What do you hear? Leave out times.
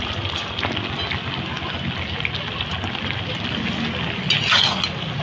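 Milky vegetable curry (shukto) simmering and bubbling in a wok while a metal spatula stirs through it.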